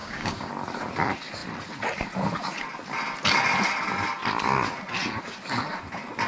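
A pack of chihuahuas making dog noises, growls among them, as they crowd around a feeding plate they have just licked empty of meat.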